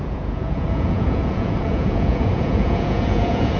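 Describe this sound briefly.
A train running past on the rails.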